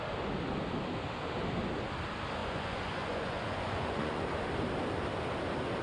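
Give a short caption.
Waterfall water rushing steadily.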